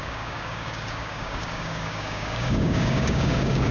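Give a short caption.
1999 Jeep Cherokee XJ's 4.0-litre inline-six engine running as the Jeep drives slowly along a dirt trail toward the microphone, with a steady hum.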